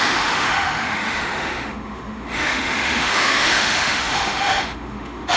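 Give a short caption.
A flat board faced with 80-grit sandpaper rubbing along the top edge of a guitar's rim, its sides and linings.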